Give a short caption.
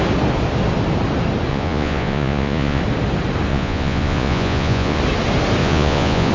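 Machine-made waves in an artificial surf pool, rushing and breaking.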